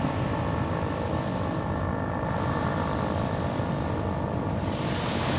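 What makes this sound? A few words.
engine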